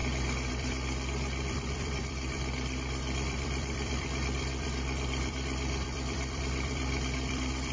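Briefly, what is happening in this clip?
Chevrolet Camaro engine idling through its quad exhaust just after a cold start.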